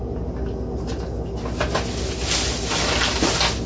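A paper grocery bag rustling as a hand rummages in it and lifts an item out, after a couple of light knocks. The rustling swells in the second half and stops just before the end.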